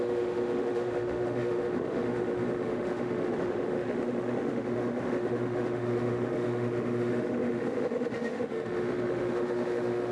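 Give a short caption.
Drill press running steadily with a BPI roll crimper spinning in the mouth of a 12-gauge shotshell hull, rolling its crimp.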